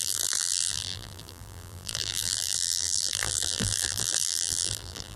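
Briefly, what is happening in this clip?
Paper and tape being peeled and handled at a desk.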